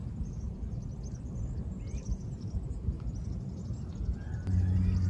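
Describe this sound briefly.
Outdoor ambience in open fields: a low, steady rumble.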